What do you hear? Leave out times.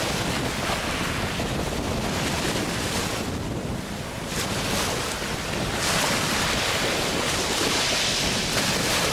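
Wind buffeting the microphone over open water.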